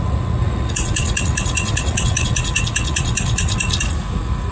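A new Honda PCV valve shaken by hand, the check ball inside clicking back and forth in a quick, even run of light clicks, about six a second, from about a second in for some three seconds. The ball is moving freely: the sign of a clean, working valve.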